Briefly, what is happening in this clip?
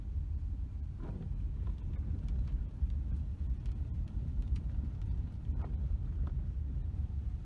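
4WD vehicle driving on a rough, wet dirt road, heard from inside: a steady low rumble of engine and tyres with a few short knocks from the road surface.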